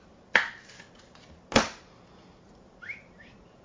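Trading cards in plastic sleeves and holders handled at a table: two sharp clacks about a second apart, then two faint, short rising squeaks near the end.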